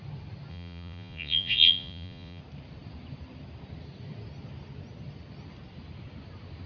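A sooty-headed bulbul (kutilang) gives a quick burst of a few chirping notes about one and a half seconds in, over a steady high-pitched insect drone.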